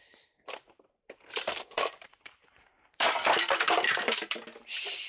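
Several small hard objects falling and clattering onto a hard floor: a few knocks, then a dense rattling clatter about three seconds in that lasts over a second and is the loudest part.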